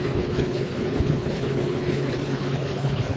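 Steady low hum of a refrigerated glass-door display cooler running, two low held tones over an even whir.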